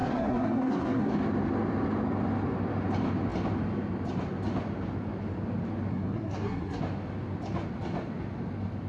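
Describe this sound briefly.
Bangladesh Railway intercity passenger coaches rolling past on the adjacent track, their wheels clicking over the rail joints above a steady rumble.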